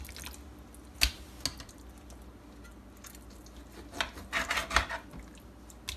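Raw chicken breasts being handled and laid down on a glass dish: a sharp tap about half a second in, then a cluster of short wet squishing and slapping sounds past the middle.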